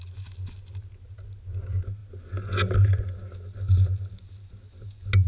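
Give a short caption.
Rustling and crunching through tall dry grass and brush.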